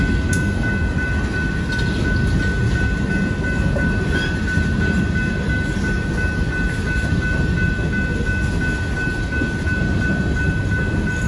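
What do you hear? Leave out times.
Freight train's coal cars rolling past over the rails: a steady, loud rumble of wheels on track, with a steady high-pitched tone running above it.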